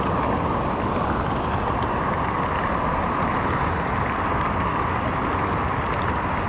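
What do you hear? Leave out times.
Steady rush of wind and road noise on a GoPro riding along on an electric scooter, heaviest in the low end, with a few faint clicks.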